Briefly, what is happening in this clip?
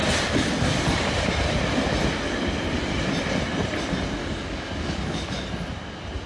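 Freight train of empty container flat wagons running past, a steady rumble with wheels clicking and clattering over the rail joints.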